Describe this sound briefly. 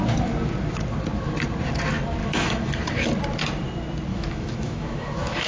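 Scattered small clicks and taps of metal tweezers against the Xiaomi Pocophone F1's internal upper cover and frame as the cover is lifted out.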